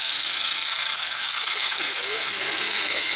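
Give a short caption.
Small LGB garden-railway locomotive running along its track: a steady high motor-and-gear whine with faint clicks from the wheels on the rails, starting suddenly.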